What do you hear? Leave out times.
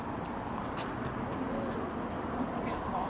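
Steady outdoor noise of road traffic.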